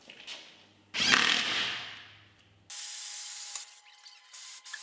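Water hose spraying onto the rear axle in bursts of hiss. About a second in, a sudden loud burst fades away; from about three seconds in, steadier, higher hiss comes in separate stretches.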